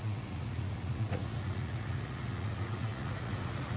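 A truck engine running at a steady, even pitch during a tow-strap recovery pull on a vehicle stuck in sand. There is a faint click about a second in.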